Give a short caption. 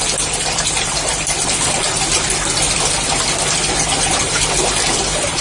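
Aquarium airstone bubbling steadily, with water trickling and splashing at the surface, over a steady low hum.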